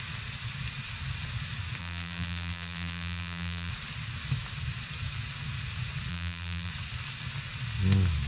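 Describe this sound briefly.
Deer steaks frying in a skillet on a wood stove.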